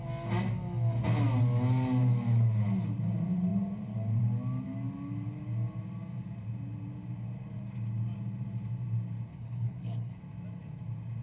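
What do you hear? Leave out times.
BMW M3 race car's engine idling, heard from inside the stripped, caged cabin.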